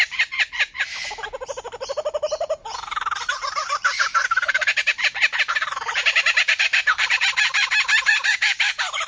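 Lyrebird singing: a fast, unbroken run of short repeated notes, about eight a second, changing phrase every second or two. A lower-pitched run of notes comes about one and a half seconds in.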